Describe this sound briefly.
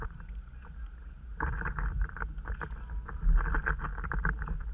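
Stand-up paddleboard being paddled.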